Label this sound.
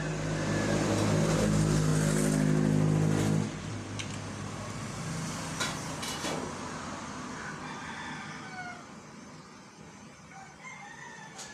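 engine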